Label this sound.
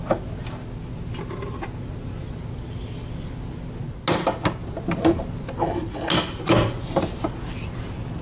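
espresso machine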